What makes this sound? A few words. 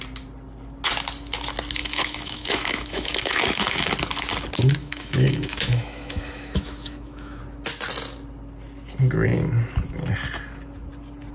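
foil wrapper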